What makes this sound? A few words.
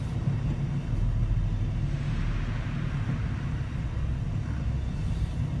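truck engine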